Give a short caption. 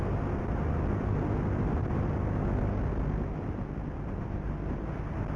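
Loud, steady rushing noise on the audio of the analog FPV video link recording from the Versa wing, with a faint steady hum at times.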